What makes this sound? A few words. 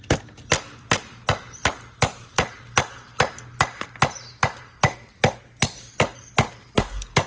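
wood chopping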